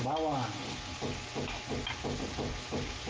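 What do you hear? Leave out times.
Pork frying in a wok with a steady sizzle while a metal ladle taps and scrapes chopped garlic off a plate into the pan and stirs. There are many quick clicks.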